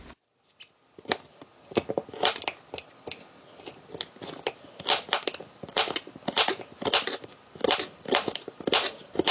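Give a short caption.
A kitchen knife chopping peeled cucumber on a plastic cutting board.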